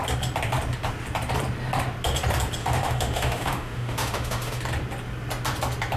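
Typing on a computer keyboard: key clicks in uneven runs with short pauses, as a sentence is typed.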